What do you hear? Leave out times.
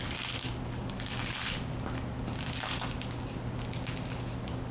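Bamboo sushi mat rustling and crackling in four short bursts as it is pressed and rolled tight around a nori roll.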